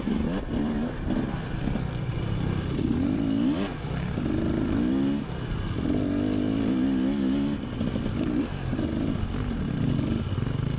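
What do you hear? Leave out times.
Dirt bike engine working hard as it is ridden, its pitch climbing and dropping back over and over with the throttle.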